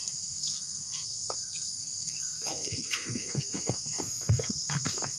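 Steady, high-pitched chorus of insects shrilling without a break, with faint distant voices and a couple of soft knocks about halfway through.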